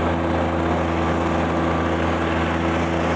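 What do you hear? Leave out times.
Kubota BX2680 compact tractor's three-cylinder diesel engine running steadily at working speed while it drives the rear-mounted snow blower.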